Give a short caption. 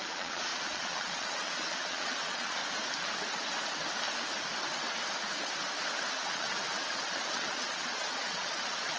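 Shallow, fast-flowing stream rushing and splashing over rocks, a steady sound of running water.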